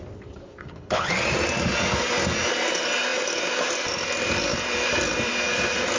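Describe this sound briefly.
A few clicks and knocks.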